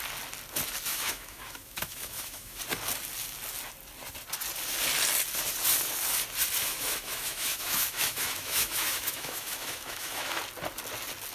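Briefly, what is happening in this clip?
A long yellow foam sponge soaked with dish-soap suds being squeezed and kneaded in a basin of soapy water.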